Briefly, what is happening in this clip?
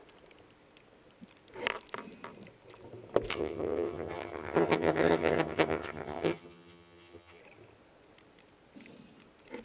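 Water noise picked up by an underwater camera.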